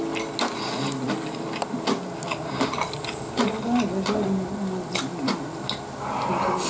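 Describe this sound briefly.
A person chewing and eating close to the microphone: wet mouth clicks and smacks at an irregular pace. Faint low tones that shift in pitch run in the background.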